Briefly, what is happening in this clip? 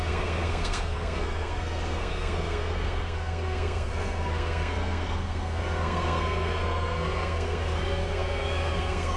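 Kubota SVL75-2 compact track loader's diesel engine running steadily under work, a strong low drone with faint wavering whines above it.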